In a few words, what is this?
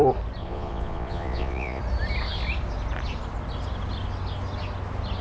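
dog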